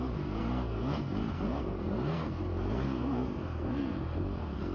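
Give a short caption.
Dirt bike engine being ridden hard, revving up and down constantly as the throttle is worked.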